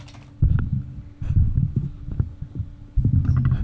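Typing on a computer keyboard, heard as dull low thumps carried through the desk into the microphone, the strongest about half a second and one and a half seconds in. A longer low rumble follows near the end, over a faint steady hum.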